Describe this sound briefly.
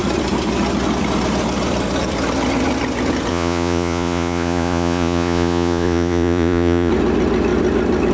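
1968 Ford F600 dump truck's gasoline engine idling steadily.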